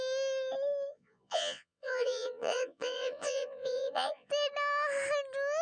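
A high-pitched voice crying and wailing in long, wavering held notes, with a short break between cries about one and a half seconds in.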